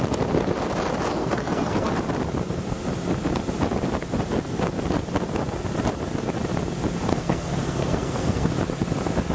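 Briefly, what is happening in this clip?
Motorboat engine running at speed, a steady low hum over the rush of wind on the microphone and churning wake water.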